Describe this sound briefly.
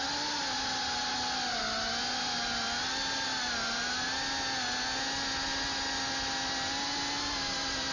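FPV quadcopter's brushless motors and propellers, heard from the camera on the drone: a quieter steady hum.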